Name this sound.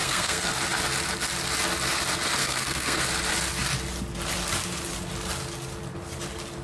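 plastic bag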